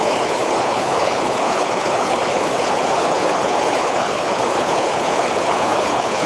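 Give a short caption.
Shallow, rocky river rushing steadily over stones: a loud, even wash of flowing water.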